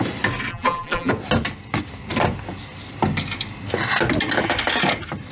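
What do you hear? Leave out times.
A new front quick-strut assembly being handled into the wheel well: irregular metal knocks and clatter as it bumps the suspension and body.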